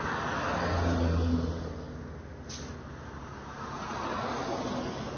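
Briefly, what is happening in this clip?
Vehicles passing one after another close by on a two-lane road, with tyre and road noise swelling and fading as each goes by. A tow vehicle pulling a flatbed trailer loaded with a mini excavator goes past with a strong steady engine note.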